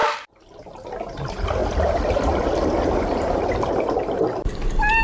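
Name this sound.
elephant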